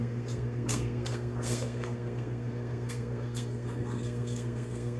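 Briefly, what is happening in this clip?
Close-miked eating sounds: wet, squishy chewing, lip smacks and small mouth clicks of a person eating soft braised pork and rice by hand.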